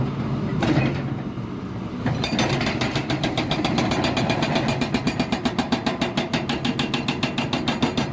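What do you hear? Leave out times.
Hydraulic rock breaker on a Volvo crawler excavator hammering rock in two long runs of rapid blows, over the excavator's diesel engine running steadily. It is splitting stone that is already cracked.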